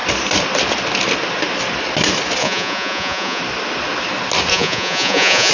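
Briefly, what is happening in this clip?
VHS tapes in plastic cases being handled.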